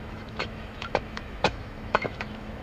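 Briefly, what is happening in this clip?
A hatchet chopping into a poplar-wood clog blank held on a chopping block, notching it to rough out the clog's shape.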